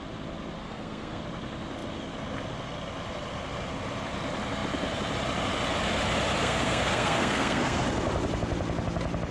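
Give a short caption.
Firefighting helicopter's rotor and turbine beating steadily.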